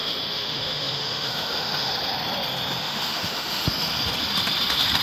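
16mm-scale live steam locomotive hissing steadily as it runs along the track, growing gradually louder as it approaches and passes close.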